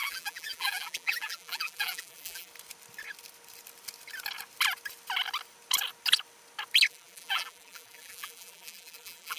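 Sheets of paper being folded and creased by hand into paper airplanes: irregular crinkling and rustling, in quick bursts with the sharpest crackles about four and a half to six and a half seconds in.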